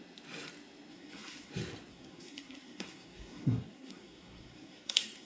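Metal tongs and a fork pulling apart cooked roast beef on a ceramic plate: soft scrapes and light clicks of utensils against the plate, with two low dull thumps in the middle and a sharper metal click near the end.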